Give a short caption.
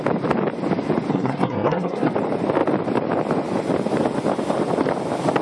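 Wind buffeting the microphone over the running noise of an electric commuter train on the rails, with frequent short clicks and rattles.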